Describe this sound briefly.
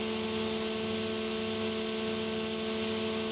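Circular saw of a UKM300 woodworking machine running steadily with a homemade box-joint jig.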